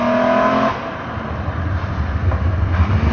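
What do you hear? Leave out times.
BMW rally car engine approaching at speed.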